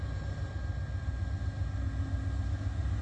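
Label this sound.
diesel locomotive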